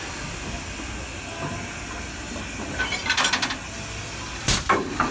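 Steam locomotive hissing steadily as it vents steam. A cluster of sharp clicks comes about three seconds in, then one loud sharp snap about four and a half seconds in, followed by several smaller clicks.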